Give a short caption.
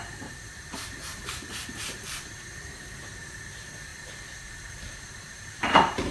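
Kitchen items being cleared off a worktop and set down: scattered knocks and light clatter.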